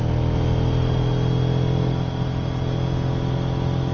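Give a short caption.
CFMOTO Ibex 800T's parallel-twin engine running under way through a Leo Vince slip-on exhaust with its baffle removed.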